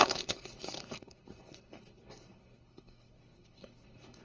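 Foil wrapper of a trading-card pack crinkling and tearing for about the first second, then a few faint clicks of the cards being handled.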